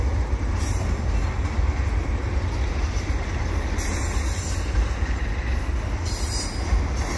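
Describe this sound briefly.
Freight train of double-stack container well cars rolling past at speed: a steady low rumble of steel wheels on the rails.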